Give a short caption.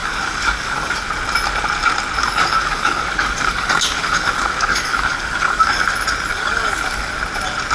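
Hooves of draft horses clip-clopping on a gravel road as horse-drawn covered wagons roll past, with scattered knocks and clicks over a steady high hum.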